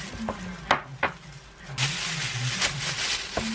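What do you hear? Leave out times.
Plastic-gloved hands mashing and mixing konjac brown rice with crumbled tofu in a glass bowl, a soft squishing with crinkling of the gloves.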